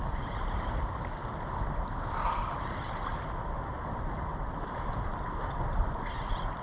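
Wind buffeting the microphone with a steady low rumble over choppy sea water lapping at a kayak, with a few faint clicks about halfway through and near the end.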